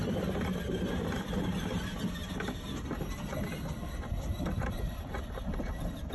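Short hand ratchet with a 13 mm socket clicking in short, uneven strokes as a bolt beside the windshield is backed out.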